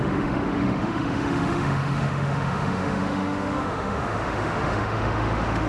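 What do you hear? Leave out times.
Steady jet engine noise from a taxiing Boeing 757, a low hum that shifts in pitch over a broad rush.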